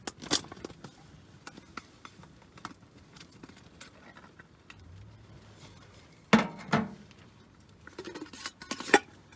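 Fire crackling in a small stove, with scattered small pops and a few louder knocks and clinks, one shortly after the start, two close together about two thirds of the way in, and a cluster near the end.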